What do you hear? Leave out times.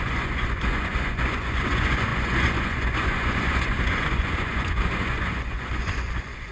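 Steady wind noise on the microphone and water rushing along the hull of a Farr 30 racing keelboat under sail.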